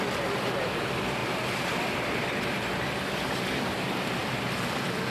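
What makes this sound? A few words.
turboprop aircraft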